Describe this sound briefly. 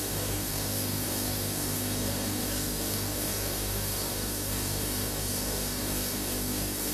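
Steady hiss with a low electrical hum underneath, the background noise of the recording.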